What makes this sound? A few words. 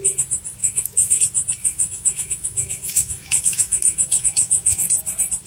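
screwdriver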